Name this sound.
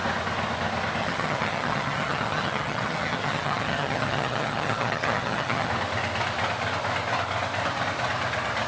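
motorcycle engine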